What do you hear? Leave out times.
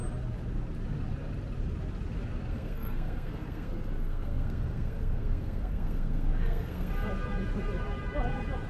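Busy city street traffic running past, with a steady rumble of passing cars and buses.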